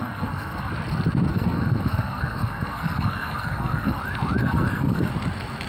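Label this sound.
siren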